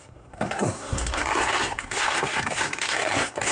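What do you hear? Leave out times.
Clear plastic action-figure packaging being handled and opened: a few light clicks.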